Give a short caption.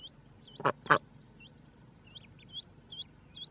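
Ducklings peeping, a quick run of many short high chirps.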